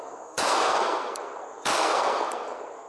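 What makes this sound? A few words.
pistol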